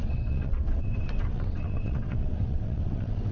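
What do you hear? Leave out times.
Excavator's diesel engine running under load, heard from inside the cab, with the hydraulics whining as the machine works.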